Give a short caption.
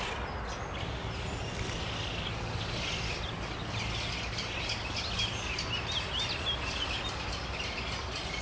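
Young Eurasian spoonbills calling in their colony, a busy chatter of high chirping calls over a steady low rumble.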